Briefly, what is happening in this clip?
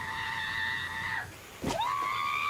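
A person's high-pitched whooping cries, repeated several times, with sprinkler spray hissing and ticking between them.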